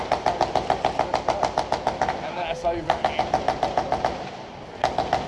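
Airsoft electric rifle firing full-auto bursts, its gearbox cycling at about eight shots a second: one long burst of a couple of seconds, a shorter one shortly after, and a brief one near the end.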